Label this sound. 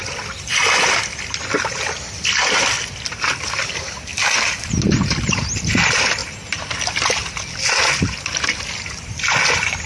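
water splashing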